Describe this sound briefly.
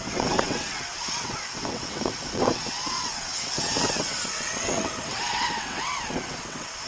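FPV quadcopter's electric motors and propellers whining in flight, the pitch rising and falling again and again as the throttle changes.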